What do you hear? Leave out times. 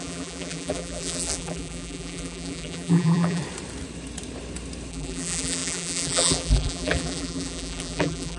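French toast frying in butter in a nonstick pan, a soft steady sizzle, with a spatula scraping and tapping against the pan as the slices are turned.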